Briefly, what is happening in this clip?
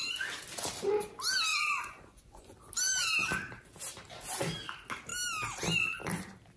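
Kitten mewing repeatedly.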